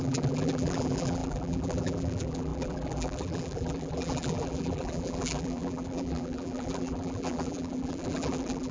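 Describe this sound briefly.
Pickup truck driving slowly on a rough gravel road, heard from inside the cab: a steady low engine hum over tyre rumble, with scattered small clicks and rattles.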